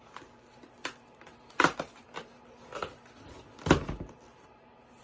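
Fingernails picking and scratching at packing tape on a cardboard box: scattered short scrapes and taps, the loudest about one and a half seconds in, with a heavier thump on the box about three and a half seconds in.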